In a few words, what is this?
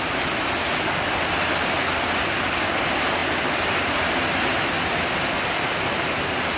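ambient noise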